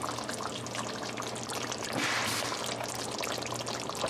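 Curry gravy pouring and dribbling off a spoon back into a pot of pork curry, with two short louder spills of liquid about halfway and near the end.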